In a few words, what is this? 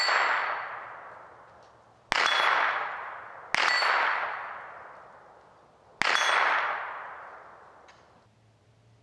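steel target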